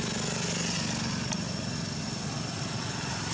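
A small engine running steadily at idle, low and unbroken.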